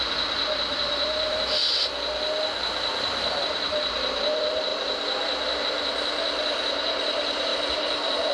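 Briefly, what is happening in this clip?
Hydraulic pump of a radio-controlled Komatsu excavator whining steadily with a high tone, its pitch wavering as the boom and bucket are worked, with a few short louder bumps.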